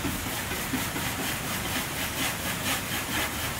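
Bristle paint brush scrubbing glaze onto a varnished painted wooden drawer front: a soft, scratchy swishing in quick repeated strokes.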